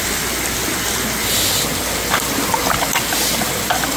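A wooden stick clicking and scraping against snail shells as the meat is pried out, with a few sharp clicks in the second half, over the steady hiss of a flowing stream.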